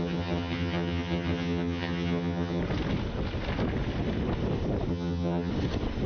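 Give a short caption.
Steady wind buffeting on a handlebar-mounted action camera's microphone at about 35 km/h on a mountain bike, mixed with the rumble of tyres rolling over a dirt track.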